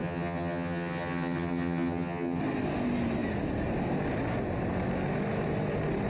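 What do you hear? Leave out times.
Dirt late model race car's V8 engine at racing speed, heard from inside the cockpit. The note climbs down the straights and drops off into the turns, several times over.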